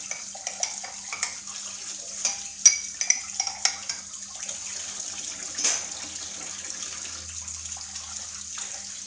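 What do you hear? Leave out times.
Tap water running steadily into a stainless steel sink as dishes are washed by hand, with scattered clinks of ceramic bowls and plates against each other and the sink.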